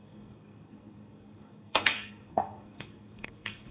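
A snooker shot: a sharp click of the cue ball striking the black about two seconds in, followed by a few fainter knocks as the balls run on. Otherwise a hushed arena.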